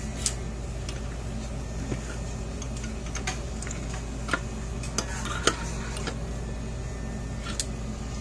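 Needle-nose pliers tapping and clicking against metal terminal brackets and a plastic electric-fence-charger case, in scattered light ticks with a few seconds between some, ending in a louder clatter.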